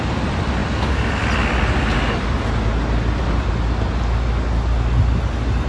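Road traffic: cars and a minibus going by on a city street, a steady low rumble of engines and tyres.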